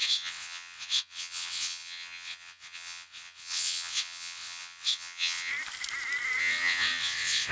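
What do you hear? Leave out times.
Fresh banana leaves being torn and folded by hand: a run of light rustles and sharp crackles with short tearing sounds.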